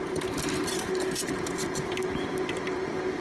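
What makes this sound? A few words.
cable handling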